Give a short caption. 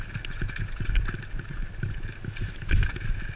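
Downhill mountain bike rattling at speed over a loose, rocky trail: a constant rumble of tyres on stone, full of irregular knocks and clatter from the bike.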